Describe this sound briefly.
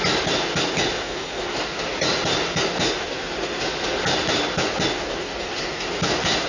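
New York City subway train running past at a steady speed.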